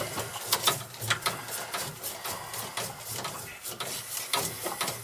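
Small tubing cutter worked around a copper water pipe: a run of irregular light metallic clicks and scrapes as the cutter is turned by hand.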